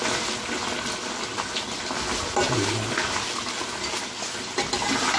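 A metal spoon stirring a thick chicken curry in an aluminium pot, scraping and clinking against the pot, with the sauce sizzling underneath. One sharper knock of the spoon on the pot comes about two and a half seconds in.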